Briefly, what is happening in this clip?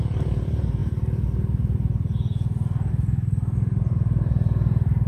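An engine running steadily, a low, even rumble with a fast regular pulse.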